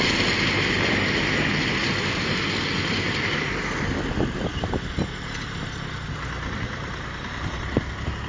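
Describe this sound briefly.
Tractor engine running steadily as it pulls a corn picker through standing maize, with the picker's mechanical hiss over the engine hum.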